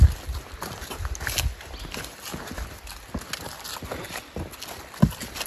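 Footsteps of several people walking on a dirt forest trail: irregular thuds and crackles. A heavier thump comes just after the start and another a little after four and a half seconds in.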